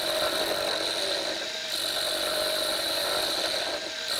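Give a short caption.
A turning tool cutting a spinning piece of carrot wood on a wood lathe: a continuous shearing hiss over the lathe's steady hum, broken by a few short gaps as the tool comes off the wood.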